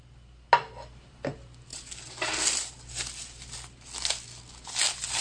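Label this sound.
plastic wrap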